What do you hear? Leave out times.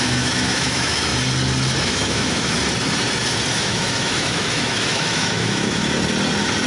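Powered motorcycle loading deck on a pickup truck running steadily as it tilts and draws the bike up onto the bed.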